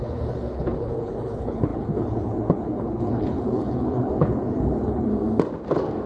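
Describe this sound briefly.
Fireworks going off: a steady low rumble with about six sharp firecracker-like cracks scattered through it.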